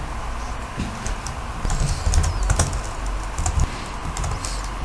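Typing on a computer keyboard: a run of irregular key clicks as a line of code is entered.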